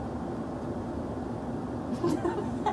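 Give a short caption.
Steady low background rumble.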